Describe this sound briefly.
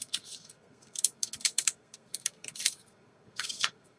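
A scattered run of small sharp clicks and crackles from tools and small plastic parts being handled during a tablet teardown.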